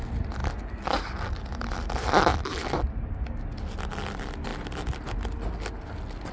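Crunching and rustling as someone moves over gravel, loudest about two and a half seconds in, over a steady low rumble.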